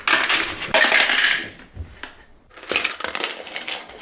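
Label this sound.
piggy bank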